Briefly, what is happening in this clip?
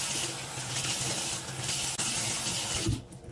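Water running from a tap into a sink.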